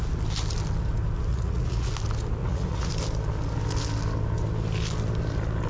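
Bell UH-1 "Huey" military helicopter running in a steady low drone, with footsteps crackling and swishing through grass and brush.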